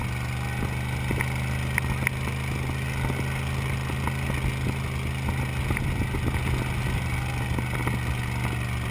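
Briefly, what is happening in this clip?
Dune buggy engine running steadily at a constant pitch while driving over sand dunes, heard from inside the open-framed buggy, with scattered knocks.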